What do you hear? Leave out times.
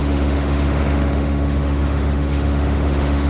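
Leonardo AW109SP helicopter running on the ground, its twin turboshaft engines and spinning main rotor making a steady hum with several steady tones.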